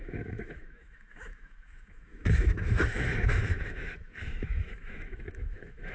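Close scraping and crunching of snow and clothing as a climber with an ice axe shifts and slides on a snow slope; it turns suddenly loud about two seconds in and goes on unevenly.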